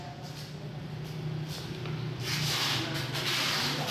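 Packing tape pulled off its roll in three noisy pulls from about halfway through, as an audio unit is taped up in plastic. A low steady hum runs underneath.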